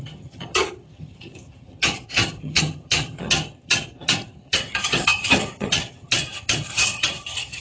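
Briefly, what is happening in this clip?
Metal hand tools clinking and tapping on metal engine parts.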